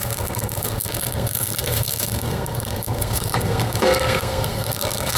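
A person snacking: crackly rustling and crinkling of food being handled close to the phone's microphone, with a louder bite about four seconds in.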